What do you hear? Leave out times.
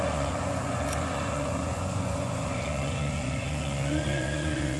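Radio-controlled B-2 bomber model flying overhead.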